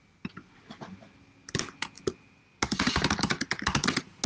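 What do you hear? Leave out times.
Typing on a computer keyboard close to the microphone.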